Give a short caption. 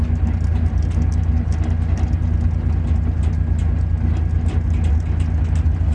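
Old Belsaw circular sawmill running from a PTO drive, a steady low drone with fast fine ticking from the spinning saw and drive.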